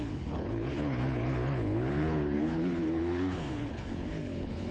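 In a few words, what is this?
dirt bike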